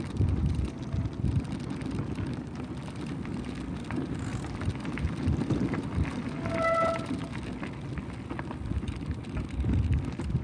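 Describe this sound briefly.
Bicycles riding on a gravel path: a steady low rumble of wind and tyres, with many small ticks and rattles from the gravel and bike.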